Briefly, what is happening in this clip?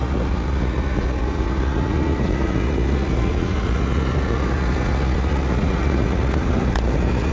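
Kawasaki Ninja 300's parallel-twin engine pulling hard at highway speed, its note climbing slowly as the bike accelerates, under heavy wind rush on the microphone.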